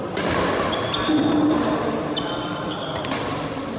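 Badminton rackets striking the shuttlecock in a doubles rally: a sharp hit about half a second in and lighter hits around three seconds in and near the end. Between the hits, shoes squeak on the court floor, and a short shout comes about one and a half seconds in.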